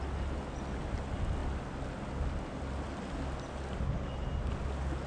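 Shallow river water running steadily over cobbles around the wading angler, with a low rumble underneath.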